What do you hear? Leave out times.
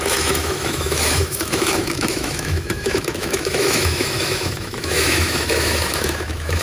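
Dried, ground orange peel pouring off a folded paper sheet into a glass mason jar: a grainy patter and hiss of the powder running into the glass.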